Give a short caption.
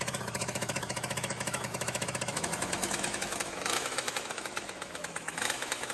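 1983 Yamaha RD350 YPVS two-stroke parallel-twin engine running after a kick start, its revs rising and falling several times with throttle blips over a fast, even crackle. It is running smoky with excess oil in it.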